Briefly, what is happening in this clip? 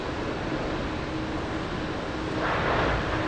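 Boeing 787-9 Dreamliner's Rolls-Royce Trent 1000 jet engines during the landing rollout.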